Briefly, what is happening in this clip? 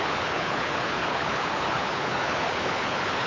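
Steady, even rushing noise with no distinct calls, knocks or other events.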